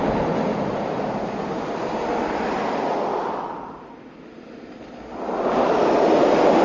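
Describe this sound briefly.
Freeway traffic: cars passing one after another, each a swell of tyre and engine noise that rises and fades away, about seven passes.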